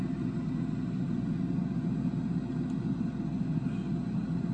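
A steady, even low rumble of background noise with no distinct events.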